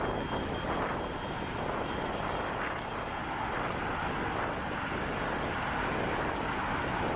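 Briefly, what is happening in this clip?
Road traffic heard from a moving bicycle: car engines and tyres on the road alongside.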